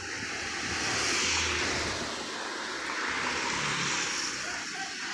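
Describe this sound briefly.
Road traffic of motorcycles and scooters passing close by one after another, each engine swelling and fading as it goes past, with the odd car among them.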